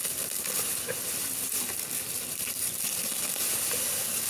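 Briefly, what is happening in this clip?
Tall grass being cut at the base with a knife and pulled up by hand: irregular crackling, tearing and rustling of the stalks.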